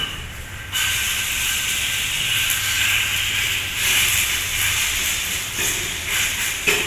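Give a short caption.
Pancake sizzling in a small nonstick frying pan over a gas flame.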